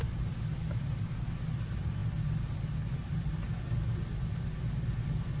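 Steady low rumble of background room noise with nothing else standing out.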